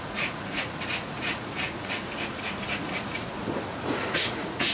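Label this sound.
pencil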